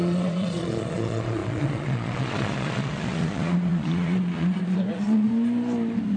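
Lamborghini Aventador SV's V12 accelerating away, its engine note climbing steadily, then a quick sharp rev near the end.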